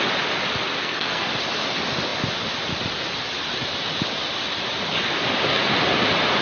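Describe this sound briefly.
Steady rush of surf washing up over wet sand at the water's edge, swelling gently a couple of times.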